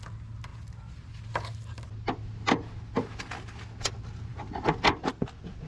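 Car body trim being pried off a rear quarter panel: a string of sharp, irregular clicks and snaps from clips and trim letting go, with a pry rod scraping on sheet metal, over a steady low hum.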